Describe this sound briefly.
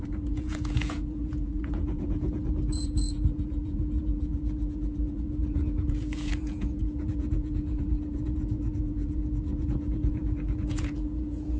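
Wax crayon rubbing back and forth on paper as a colouring page is shaded in, over a steady low hum.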